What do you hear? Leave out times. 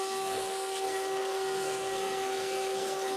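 Shop vacuum running steadily: a constant whine over the rush of air through the hose.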